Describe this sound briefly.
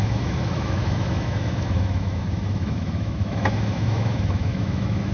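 ATV engine running steadily while riding, a continuous low drone.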